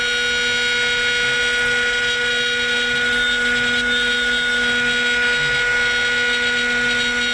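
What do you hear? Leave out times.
HTG6090 4-axis CNC router's spindle running with a steady high whine while its bit carves a wooden blank turning on the rotary axis. The cutting noise above the whine swells and eases as the bit moves over the carving.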